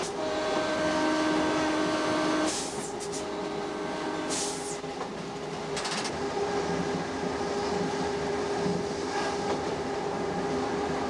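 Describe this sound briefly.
Railcar running along the track, heard from inside the driver's cab: steady running noise with a constant hum.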